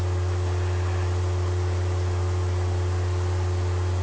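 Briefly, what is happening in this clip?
A steady low hum with a few fainter, higher steady tones over it, unchanging in level and pitch.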